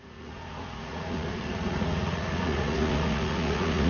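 A motor running with a steady hum, starting suddenly and growing louder over the first few seconds, then holding level.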